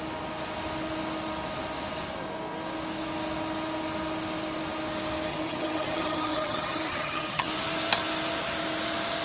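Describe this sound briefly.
Small computer cooling fans running with a steady whir and hum: a 12-volt case fan powered from a variable bench power supply as its voltage knob is turned, along with the supply's own cooling fans.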